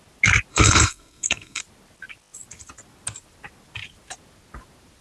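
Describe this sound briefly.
Computer keyboard typing.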